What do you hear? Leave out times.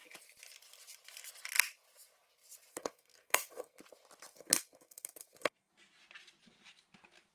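Plastic clicks and crackles from a VW Golf Mk6 auto-dimming rear-view mirror housing being handled and pressed shut.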